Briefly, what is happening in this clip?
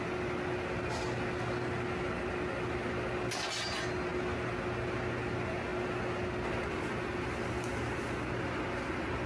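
A machine running with a steady hum and a faint held tone.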